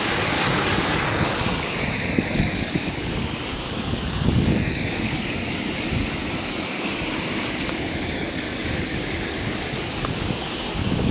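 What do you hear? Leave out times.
Spring floodwater rushing over a small waterfall: a steady rushing noise.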